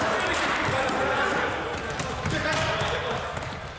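Live sound of an indoor futsal game in a large sports hall: players' voices calling out, then the thuds of the ball being kicked and bouncing on the court in the second half.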